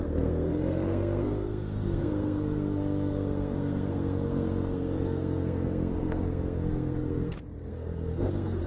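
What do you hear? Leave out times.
A 160 cc motorcycle engine running under way.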